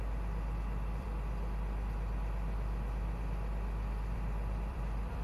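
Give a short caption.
Engine of a heavy tree-work machine idling steadily close by, a deep even rumble.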